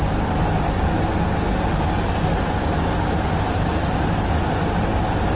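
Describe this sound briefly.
Compressed-air paint spray gun hissing steadily over the constant hum of the spray booth's fans.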